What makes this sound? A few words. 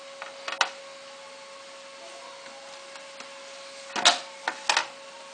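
laptop handling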